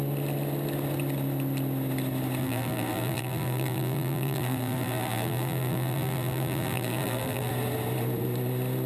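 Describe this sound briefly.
Race car's engine heard close up from an onboard camera.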